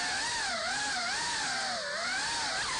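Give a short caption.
Cinewhoop FPV drone's brushless motors and ducted propellers whining, the pitch swooping up and down constantly with the throttle.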